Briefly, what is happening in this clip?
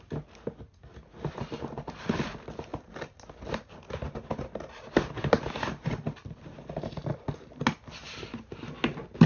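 A cardboard shipping box being opened with scissors: the blades cutting through packing tape, tape tearing and cardboard rustling and crinkling, with scattered clicks and knocks.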